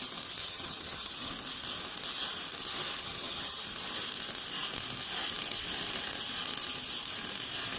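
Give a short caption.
Robotic MIG welding arc burning steadily.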